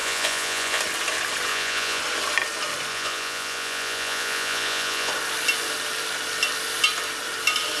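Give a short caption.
Chopped onion and tomato sizzling steadily in hot ghee, with a spoon clicking against the pan now and then as it is stirred.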